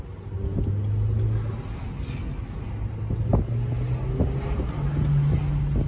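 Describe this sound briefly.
Volkswagen Passat Variant's turbocharged engine heard from inside the cabin, pulling hard under acceleration while the 09G Tiptronic automatic shifts up. The engine note climbs and drops back with each shift several times.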